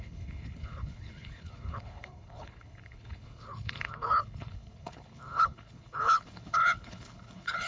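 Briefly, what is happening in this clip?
Canada geese honking.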